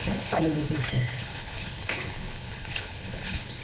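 A steel spoon stirring and scraping around a stainless steel kadhai, with a few sharp scrapes, over the steady sizzle of spiced tomato masala frying in oil. The sound cuts off suddenly just before the end.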